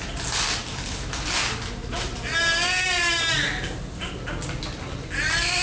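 Newborn baby crying: two long wailing cries with a wavering pitch, the first about two seconds in and the second starting near the end.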